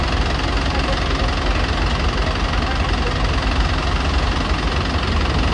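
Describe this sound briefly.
A city minibus engine idling at a stop amid street traffic, a steady low rumble.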